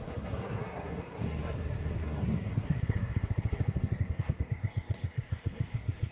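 Gas golf cart's small engine running as the cart moves, then settling from about halfway into slower, distinct low pulses as the cart slows to a stop.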